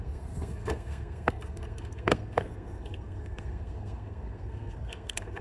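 Scattered small clicks and taps of solar-panel pigtail connectors and multimeter test probes being handled and pushed together, the loudest a little over one and a half seconds in, over a steady low rumble.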